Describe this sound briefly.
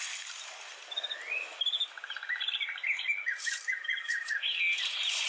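Forest-soundscape demo clip played through the Samsung Galaxy S9's AKG stereo speakers: birds chirping and insect-like buzzing, with many small clicks and rattles. The sound is thin, with no bass.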